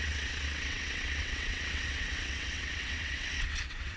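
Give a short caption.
Motorcycle riding at speed: wind buffeting a bike-mounted camera, with engine and tyre noise underneath.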